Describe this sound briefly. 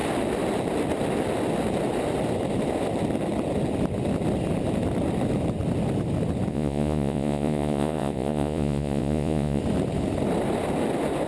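Heavy wind rush on the microphone of a Honda CRF250L motorcycle ridden at speed, with the bike's single-cylinder engine running beneath it.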